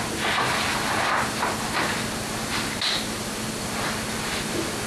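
Stroller frame and canopy being handled: plastic parts clicking and fabric rustling, with a few light clicks in the first two seconds and one sharp click about three seconds in.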